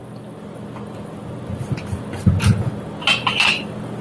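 Kitchen utensils being handled over a bowl: soft scrapes and taps of a metal spoon, a brief ringing clink about three seconds in, and a sharp knock near the end as a utensil is set down, over a faint low hum.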